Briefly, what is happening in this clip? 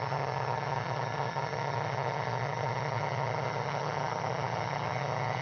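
Benchtop drill press running steadily while a small bit drills a hole into a brass part, a constant motor hum with a few steady whining tones.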